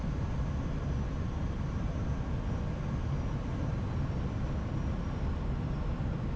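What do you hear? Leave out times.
Airbus A320 cockpit noise on final approach: a steady, low rushing of air and engine noise.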